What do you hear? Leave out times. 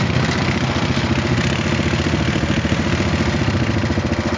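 ATV engine running, churning through deep snow.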